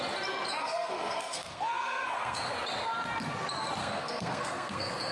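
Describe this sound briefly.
Spectators in a large school gymnasium talking over one another during a basketball game, with the ball bouncing on the hardwood court now and then.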